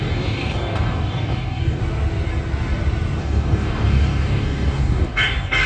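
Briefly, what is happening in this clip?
Road traffic: engines of passing vehicles with horns tooting.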